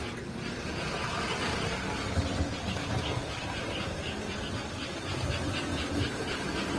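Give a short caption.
American Flyer toy steam locomotive running on its track: a steady whirring motor with wheels clattering in a rapid ticking rhythm. It begins with a few scattered clicks.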